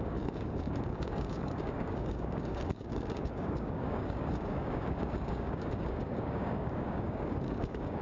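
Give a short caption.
Ride noise from a handlebar-mounted action camera on a mountain bike going fast down a rough dirt and gravel track: wind buffeting the microphone mixed with the steady rumble and rattle of the bike over loose stones.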